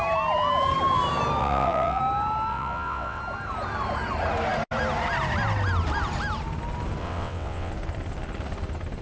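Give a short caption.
Several police car sirens going at once, their slow rising-and-falling wails overlapping, with repeated bursts of fast yelping sweeps, over a low rumble.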